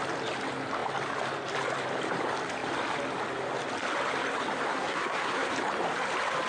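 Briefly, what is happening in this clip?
Pro Boat Sonicwake radio-control boat's electric motor whining as the boat runs across the water, a thin tone over the wash of spray and ripples.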